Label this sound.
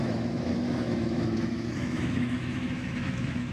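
vehicle engine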